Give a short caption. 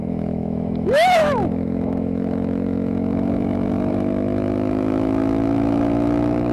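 Geon Dakar GNS300 enduro motorcycle's single-cylinder engine under way, its pitch climbing as it accelerates and dropping at each gear change, several times over.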